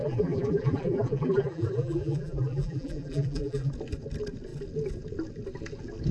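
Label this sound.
diver bubbles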